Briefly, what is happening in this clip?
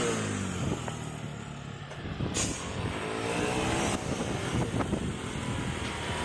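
Honda Beat scooter's single-cylinder engine revving as it is ridden in tight circles.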